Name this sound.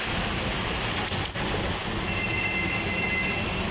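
circuit board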